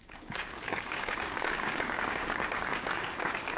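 Crowd applause, many hands clapping at once, fading in over the first half-second and then holding steady.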